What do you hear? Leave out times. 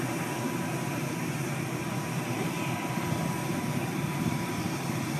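US Coast Guard MH-60 Jayhawk helicopter on the ground with its turbine running and the rotors not yet turning: a steady high whine over an even rushing noise.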